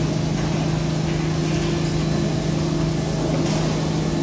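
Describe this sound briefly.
Maxis automatic carpet washing machine running: a steady mechanical hum with a constant low tone.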